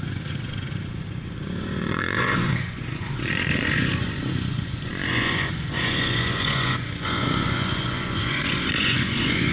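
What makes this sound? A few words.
dirt bike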